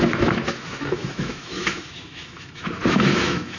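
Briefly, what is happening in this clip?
A wooden storage box being slid out of its cardboard shipping box: cardboard scraping and rustling.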